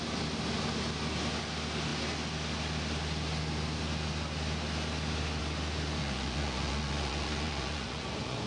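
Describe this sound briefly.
Cessna 172 Skyhawk's four-cylinder piston engine droning steadily in flight, heard from inside the cabin.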